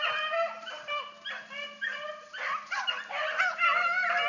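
Pack of beagles baying in several overlapping voices, almost without a break: hounds running a cottontail rabbit on its scent.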